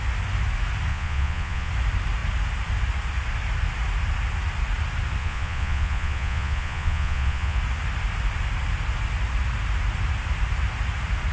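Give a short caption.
Steady, unchanging noise: a deep rumble with an even hiss over it, without any tune, beat or separate strokes.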